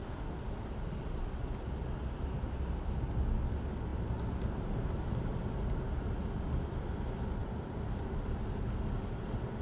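Road and tyre rumble inside the cabin of a 2022 Lexus ES300h hybrid on the move: a steady low noise with no distinct engine note.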